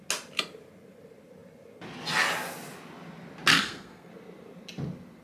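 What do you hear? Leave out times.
Wooden door and cupboard being handled: two quick latch clicks, a swish as a door swings.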